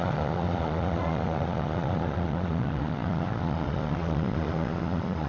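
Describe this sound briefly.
Turbofan engines of a taxiing Embraer E-Jet airliner running at taxi power.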